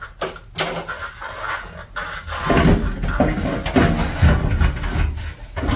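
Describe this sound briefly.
Heavy blower assembly in its sheet-metal housing being slid and lifted out of the air handler cabinet: metal scraping and knocking.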